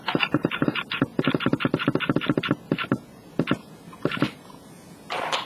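Chalk tapping and clicking against a blackboard while writing an equation: a quick run of sharp taps for about three seconds, a few more spaced taps, then a short scrape near the end.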